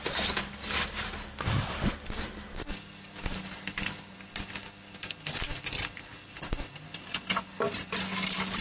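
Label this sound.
handling noise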